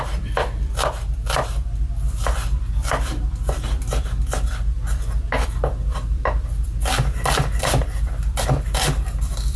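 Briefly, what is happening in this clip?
Knife chopping scallion, onion and other seasonings on a cutting board.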